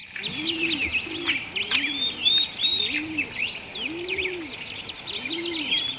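Birdsong: small birds chirping and trilling quickly and continuously, with a dove cooing softer underneath, one rising-and-falling coo about every second. It starts suddenly out of silence.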